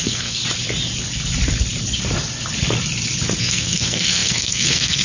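Pond water bubbling and splashing where an aerator blows air up through the surface, a steady hiss growing louder toward the end.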